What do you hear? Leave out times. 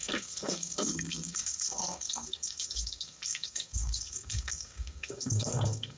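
Kitchen cooking sounds.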